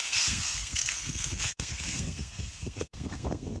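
Dry stalks rustling and crackling as they are handled for stove fuel, with wind buffeting the microphone; the sound breaks off abruptly a few times.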